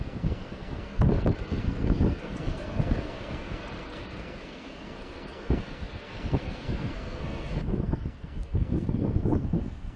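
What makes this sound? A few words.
jet airliner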